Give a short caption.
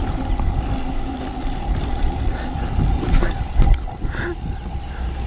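Wind rumbling on an action camera's microphone while a mountain bike rolls along a dirt track, with a few knocks and rattles from the bike over bumps.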